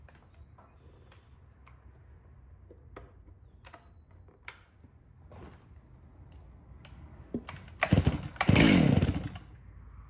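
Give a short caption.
Stihl MS 362 two-stroke chainsaw being pull-started: a few light handling clicks.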